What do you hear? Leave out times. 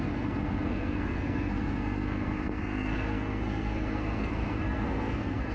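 Motorcycle engines running steadily at a road cruise: the Honda CRF250L dual-sport that carries the camera and a Harley-Davidson with a very loud exhaust.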